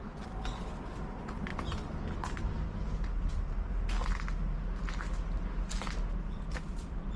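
Footsteps of a person walking, each step a short crunch, roughly one a second and unevenly spaced, over a steady low rumble.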